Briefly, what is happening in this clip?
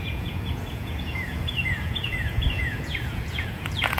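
Songbirds singing, short falling chirps repeated in quick runs, over a steady low rumble of outdoor background noise.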